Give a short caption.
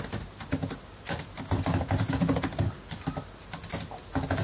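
Fast typing on a Dell laptop's chiclet keyboard: rapid key clicks in long runs, broken by a few brief pauses.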